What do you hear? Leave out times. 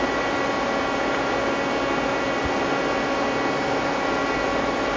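Steady machine hum and hiss with several fixed tones, from a Mazak CNC lathe standing powered up at idle.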